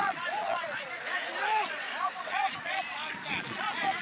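Several people's voices talking and calling out at once, overlapping and indistinct, with no clear words.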